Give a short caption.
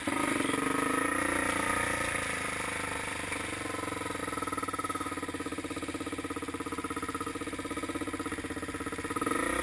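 Off-road vehicle engine revving up and easing off again and again as it is ridden over a dirt trail.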